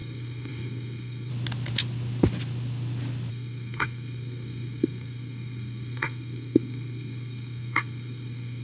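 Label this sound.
mouse click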